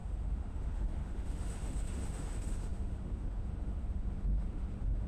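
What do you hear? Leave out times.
Loud, steady rumble of a vehicle at full highway speed, with engine, tyre and wind noise on a windscreen-mounted camera.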